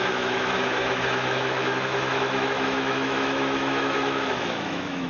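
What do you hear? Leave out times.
Gyroplane engine and propeller running steadily at raised power, with a high whine over the engine note.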